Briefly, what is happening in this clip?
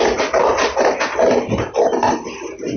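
Scissors cutting through corrugated cardboard.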